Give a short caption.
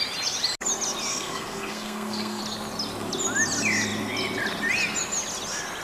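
Small birds chirping and singing on and off over a steady outdoor background hiss and faint hum.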